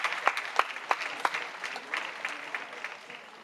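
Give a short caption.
Audience applauding.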